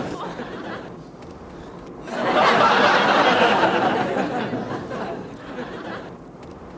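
Loud, exaggerated comic wailing from one voice. The tail of one bout fades at the start, and a second long bout begins about two seconds in and trails off.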